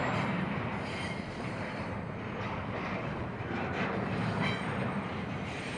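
Union Pacific intermodal freight cars rolling past on the rails with a steady rumble and a few brief high wheel squeals.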